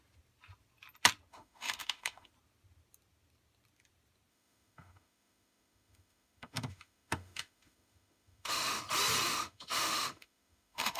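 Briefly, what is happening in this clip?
Handling noise as the amplifier panel of an Anchor Liberty PA speaker is fitted back into its plastic cabinet: a run of knocks, clicks and scrapes.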